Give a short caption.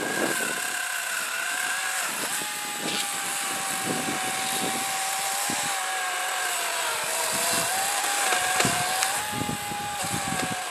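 Battery-powered chainsaw running at full speed and cutting up through tree branches, its motor whine dipping in pitch under load and recovering, with a few sharp cracks of wood.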